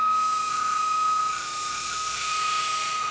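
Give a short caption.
Seagull-bone whistles blown by compressed air through rubber hoses, holding steady high whistle tones, several notes at once.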